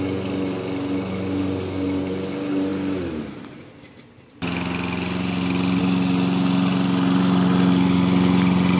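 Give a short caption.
Walk-behind gasoline lawn mower engine running steadily.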